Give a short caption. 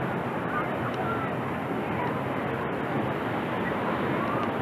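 Steady outdoor rushing noise of wind and sea, with faint, indistinct voices of people in the distance.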